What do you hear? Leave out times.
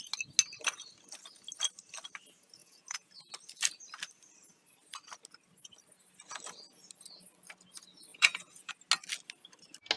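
Dry kindling in the firebox of a wood-fired furnace as the fire is lit and built: many sharp, irregular clicks with a few light knocks.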